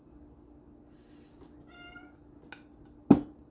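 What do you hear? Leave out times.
Pieces of biscuit dough pushed by hand off a ceramic plate into a slow cooker: irregular light clicks and knocks of fingers and dough against the plate and pot.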